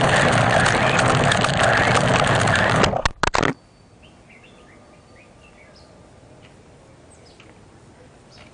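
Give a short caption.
Onboard sound of a radio-controlled car driving over rough concrete: a loud, steady rush of tyre and drivetrain noise with a faint whine that rises and falls with speed.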